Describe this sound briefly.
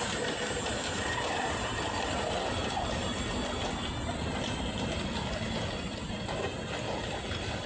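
Disney Monorail Playset toy monorail trains running along their plastic beam track: a steady small motor and gear whir with scattered light clicks.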